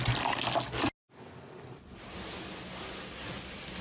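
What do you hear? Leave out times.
Hands squishing and kneading slime.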